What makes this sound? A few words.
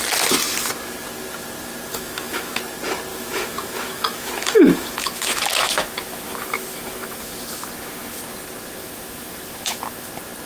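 snack wrapper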